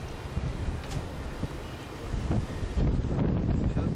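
Wind buffeting the camera microphone: a loud, uneven low rumble that eases a little about halfway through and swells again near the end.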